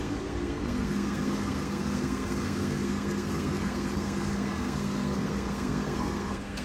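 A machine hums steadily over a noisy kitchen background. It starts about a second in and stops shortly before the end.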